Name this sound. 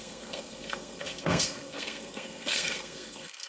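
paper wrapper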